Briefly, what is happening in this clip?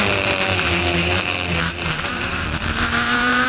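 Racing car engine heard from inside the cockpit, under hard acceleration: the revs climb and drop back in quick steps as it shifts up through the gears.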